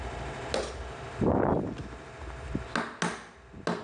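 Sharp taps of a hand tool on metal fan-motor parts: a single click about a second in, a brief rush of noise just after, then four quick knocks in two pairs near the end.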